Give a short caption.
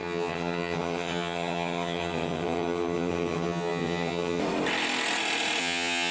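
Excavator diesel engine and hydraulic vibro hammer running with the hammer held up in the air: the engine hums steadily.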